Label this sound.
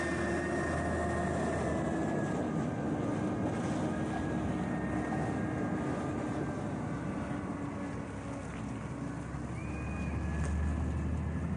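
garbage truck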